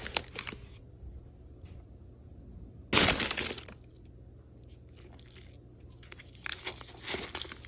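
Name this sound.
paper packaging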